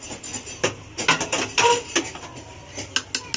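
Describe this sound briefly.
Kitchen dishes and metal utensils clinking and clattering in a run of sharp, uneven clicks and knocks.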